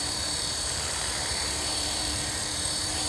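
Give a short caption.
Align T-Rex 450 Sport V2 DFC electric RC helicopter hovering low over its landing pad: steady rotor sound with a high, steady motor whine, the head speed held constant.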